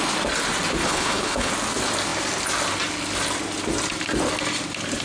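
Wooden spatula stirring and folding sautéed porcini into simmering risotto in a stainless steel pan: a faint steady sizzle with soft scattered ticks and scrapes.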